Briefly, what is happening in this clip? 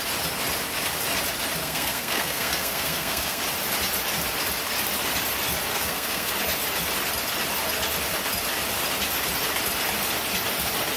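Machine looms weaving korai grass sleeping mats, running with a steady, dense mechanical clatter.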